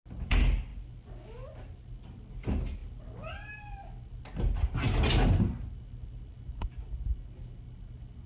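A cat meowing, one arching call about three and a half seconds in and a fainter one before it, among knocks and rattles from a lever door handle and door as the cat jumps up, hangs on the handle and pulls the door open. A sharp knock comes about half a second in, the loudest rattle around five seconds in, and a light click near seven seconds.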